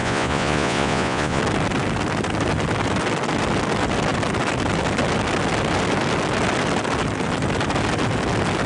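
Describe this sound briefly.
Steady drone of a light airplane's engine heard from inside the cabin, mixed with loud wind rushing in through the open door and window.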